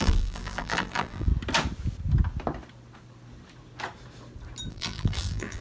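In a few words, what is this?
door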